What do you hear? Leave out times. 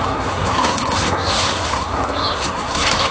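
Plastic food packaging rustling and crinkling as packets are handled, with a few light knocks, over a steady hum of road traffic. A few faint, short high chirps come through now and then.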